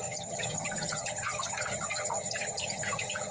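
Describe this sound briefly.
Aquarium water trickling and bubbling without pause, with many small irregular drips and splashes, over a steady low hum and a faint high whine.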